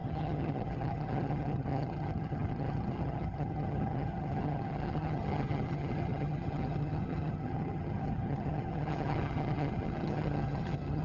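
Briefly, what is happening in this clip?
Motorcycle riding along a road, heard from on the bike: a loud, steady rush of wind and road noise over the engine's drone.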